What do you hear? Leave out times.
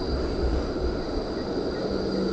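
Melbourne tram running along its rails close by.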